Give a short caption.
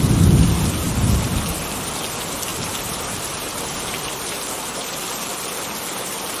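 Steady rain falling.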